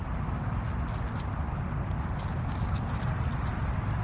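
Footfalls crunching on wood-chip mulch, with faint scattered clicks over a steady low rumble and hiss.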